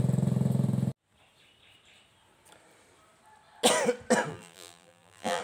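The 150cc motorcycle engine of a small home-built jeep running steadily, cut off abruptly about a second in. After a quiet stretch, a few short, loud sounds follow about a second apart.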